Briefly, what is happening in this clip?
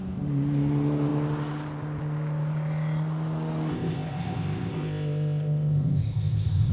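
Lotus Elise 111R's Toyota 2ZZ-GE 1.8-litre four-cylinder engine driven hard, its pitch climbing and dropping several times as the car accelerates and changes gear.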